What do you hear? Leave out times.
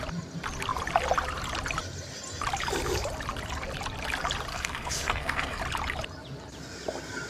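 Hands scooping and splashing water in a shallow, rocky stream.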